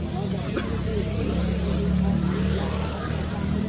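A motor vehicle's engine running close by: a steady low drone that grows louder toward the middle and eases off near the end, as a vehicle passes. Voices can be heard under it, and there is a single click about three-quarters of a second in.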